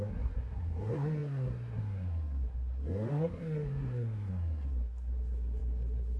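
Honda S2000's four-cylinder engine idling, then revved hard twice in a row while the car stands still, each rev rising to around 6,000 rpm and falling back, before it settles to a steady idle.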